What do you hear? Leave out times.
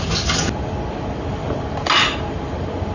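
Tap water running onto cans in a stainless-steel sink.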